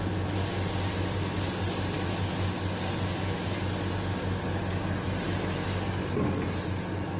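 Masala frying in a steel kadhai, a steady sizzle as it is stirred with a wooden spatula, with one sharp knock about six seconds in.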